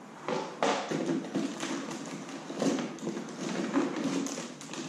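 Rummaging through a storage box: irregular knocks, taps and clatter with rustling as items are shifted about.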